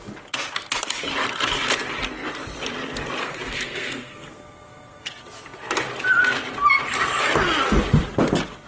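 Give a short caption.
Die-cast toy cars and plastic toy hauler trucks being handled and set down on a tabletop: a steady run of small clicks and knocks.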